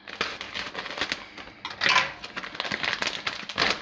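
A plastic food pouch of grilled kebab meat crinkling and crackling as it is handled and torn open across the top. The rustling is quick and irregular, with louder bursts about two seconds in and near the end.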